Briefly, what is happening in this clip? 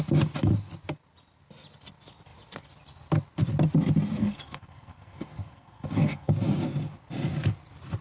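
Bursts of close rustling, scraping and clicking handling noise as fingers work a duct-tape flap against the edge of a plywood panel, in three clusters with short quiet gaps.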